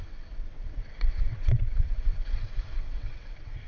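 Wind buffeting the microphone of a camera carried by a skier moving downhill, an uneven low rumble. A single sharp knock about one and a half seconds in.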